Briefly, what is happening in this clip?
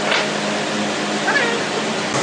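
Sharp knocks of wooden workpieces being handled and set against each other.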